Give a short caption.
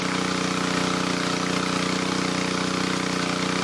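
Small engine-driven water pump running steadily, its outlet hose gushing water. The engine note shifts slightly a few times.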